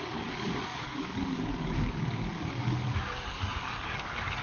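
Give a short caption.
John Deere tractor's diesel engine running steadily under load while driving a rotary tiller through flooded paddy mud, with a hiss of churned water and mud.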